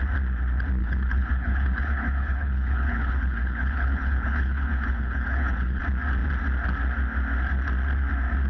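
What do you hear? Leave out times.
Off-road race buggy's engine running steadily at racing speed across a dirt course, heard from on board the car.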